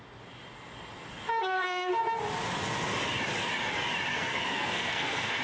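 Class 390 Pendolino electric train running through at speed: its noise builds as it approaches, it gives a short two-tone horn blast about a second in, and then it passes close by with a loud, steady rush and a high whine.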